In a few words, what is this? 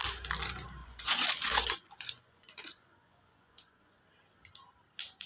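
candy wrapper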